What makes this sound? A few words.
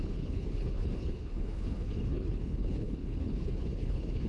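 motorcycle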